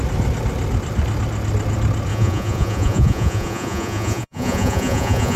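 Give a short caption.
Diesel engines of JCB 3DX backhoe loaders running, a steady low drone.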